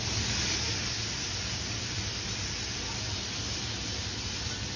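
Steady sizzling hiss of food frying: seasoned fish fillets laid on a hot buttered electric griddle, beside French fries bubbling in a pan of oil. The hiss brightens just after the start and then holds even.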